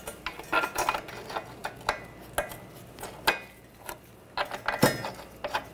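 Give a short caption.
Metal hardware clinking and rattling: nuts and bolts being started by hand on a metal bracket under a car, in short irregular clicks and knocks.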